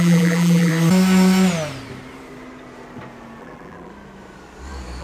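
Electric palm sander with 180-grit paper running on body filler on a car door panel. Its motor whine steps up slightly in pitch about a second in, then winds down as it is switched off. A quieter stretch of faint rubbing follows as the panel is wiped with a cloth.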